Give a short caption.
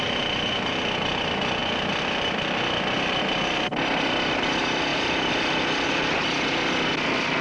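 Pneumatic drill hammering into concrete, a dense steady clatter.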